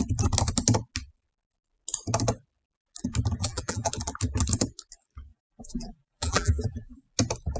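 Typing on a computer keyboard: quick runs of keystrokes with short pauses between them, the longest about one and a half seconds in.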